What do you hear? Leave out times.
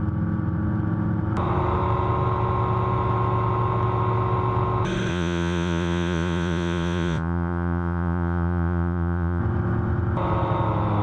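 Xenon gyroplane's engine and propeller running steadily in flight, a loud drone with wind noise.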